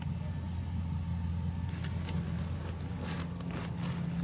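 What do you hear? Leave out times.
Kubota DC70 combine harvester running steadily as it works the field, a low, even engine hum.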